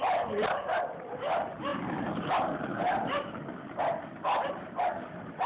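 A dog barking over and over, about two loud barks a second.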